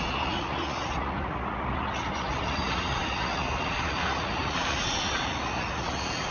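Steady outdoor background noise with a low rumble and even hiss, with no distinct events.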